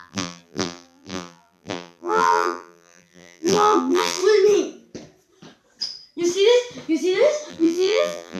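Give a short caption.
Children's voices shouting and chattering in short bursts.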